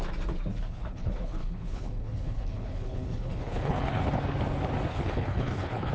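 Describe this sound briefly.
A racing kei car's engine running hard in the cabin.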